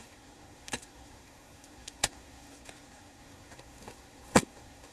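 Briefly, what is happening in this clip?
Scattered sharp plastic clicks and knocks as the casing and scanner unit of a Brother DCP-1615NW laser printer are handled and fitted back together, over a steady faint hum.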